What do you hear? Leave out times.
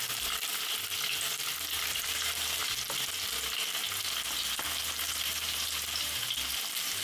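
Chopped tomato, white onion and spring onion frying in hot vegetable oil in a nonstick pan.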